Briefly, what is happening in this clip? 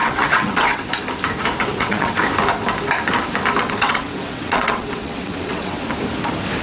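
Chopped garlic sizzling and crackling in hot oil in a small frying pan.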